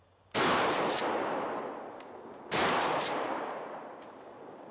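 Two shotgun slug shots from a Remington 870 pump-action, a little over two seconds apart. Each is a sharp blast that echoes and dies away slowly through the woods.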